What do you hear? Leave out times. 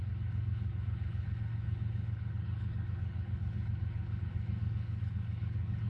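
Diesel freight locomotive running with a steady low engine drone.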